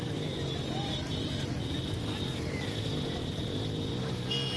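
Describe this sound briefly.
Motorcycle engine running steadily at speed close by, with people shouting over it at intervals.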